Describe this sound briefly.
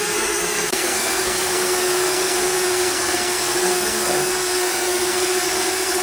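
Hose-fed pneumatic rock drill running steadily against a coal-mine face: a continuous hiss of compressed air over a steady hum that wavers only slightly in pitch.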